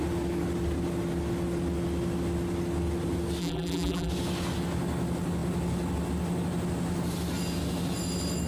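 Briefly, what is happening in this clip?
Steady, loud drone of factory machinery with a constant hum, broken by a few short hissing sounds.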